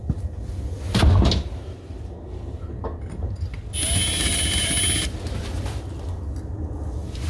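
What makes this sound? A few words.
power drill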